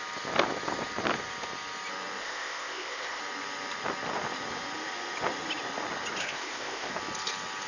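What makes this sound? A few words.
truck engine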